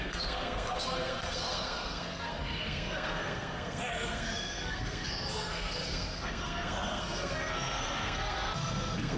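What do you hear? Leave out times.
Futsal match play on a wooden court: the ball being kicked and bouncing off the floor in short knocks, with players calling out. It all echoes through a large sports hall.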